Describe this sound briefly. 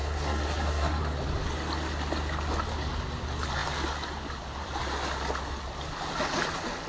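Wind buffeting the camera's microphone.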